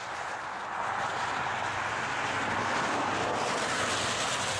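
GE Evolution-series diesel locomotives (ET44AC and ES44AC) at the head of a long intermodal freight train, approaching under power. A steady low engine drone sits under a rushing noise, and both grow louder as the units draw near, most strongly about three seconds in.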